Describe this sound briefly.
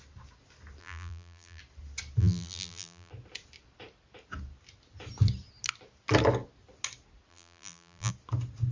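Hands handling and fitting parts on a small plastic cordless mini chainsaw: a run of small plastic clicks and taps, with a few louder knocks.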